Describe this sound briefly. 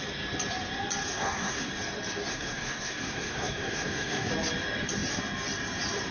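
Milk bubbling and sizzling in a hot wok with fried onions, a steady hiss, while a metal spatula stirs and scrapes the pan, giving several sharp clicks against the metal.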